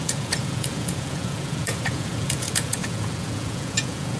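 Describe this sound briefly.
Small sharp metallic clicks of a lock pick and tension wrench working the pins of a pin-tumbler challenge lock under light tension. About a dozen come at irregular intervals.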